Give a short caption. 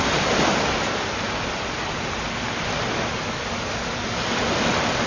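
Sea water rushing and splashing past a sailing boat, with wind on the microphone.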